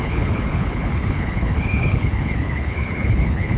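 Wind buffeting the microphone during a ride, with dense low rumbling road noise and a thin steady whine that wavers slightly in pitch.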